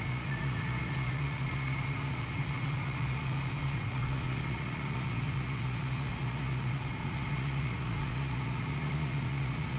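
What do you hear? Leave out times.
ATV (quad bike) engine running steadily at cruising speed, heard from on board: an even, low drone that barely changes.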